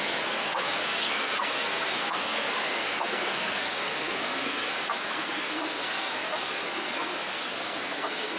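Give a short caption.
Chickens clucking in the background over a steady outdoor hiss, with scattered short ticks.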